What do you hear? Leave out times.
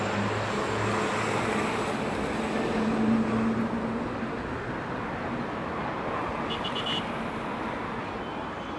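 Road traffic noise.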